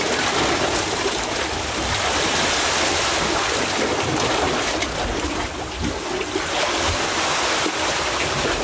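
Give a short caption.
Seawater surging and churning in a narrow crevice between coral rocks.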